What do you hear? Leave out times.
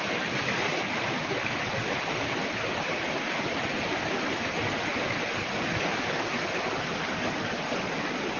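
Shallow mountain stream running over stones.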